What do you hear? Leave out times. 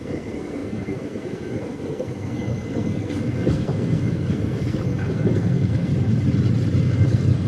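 Passenger train running on the rails.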